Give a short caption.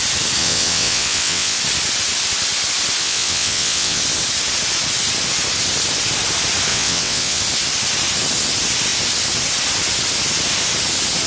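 Hand-held vapor blast nozzle spraying a jet of wet abrasive and compressed air onto a round metal tabletop: a loud, steady, high hiss.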